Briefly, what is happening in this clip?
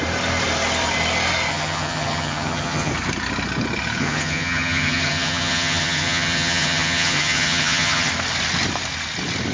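Off-road vehicle engine revving up and down several times, over a steady rushing noise.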